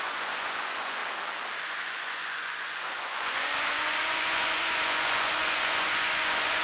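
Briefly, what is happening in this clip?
Wind rushing past the onboard camera of a HobbyZone Super Cub RC plane gliding with its electric motor throttled off.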